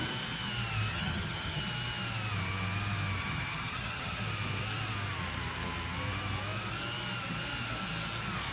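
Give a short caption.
Dental handpiece running a Spacefile stripping blade between the lower front teeth, reducing enamel between them: a motor whine that wavers slowly up and down in pitch as the load changes, over a steady hiss.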